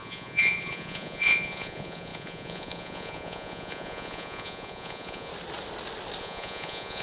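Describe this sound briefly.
HO scale Amtrak model train with SDP40F locomotives running along the track with a steady hum.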